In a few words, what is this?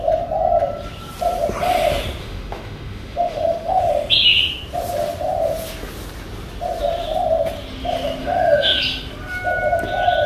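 dove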